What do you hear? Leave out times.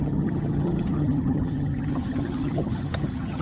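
Wind and water on a bass boat.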